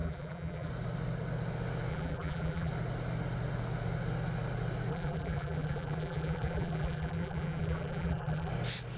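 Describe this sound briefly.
Steady low engine drone that holds unchanged throughout.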